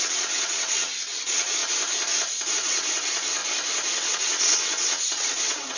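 Loud, steady radio static hiss from a handheld spirit box sweeping through stations, with no clear words.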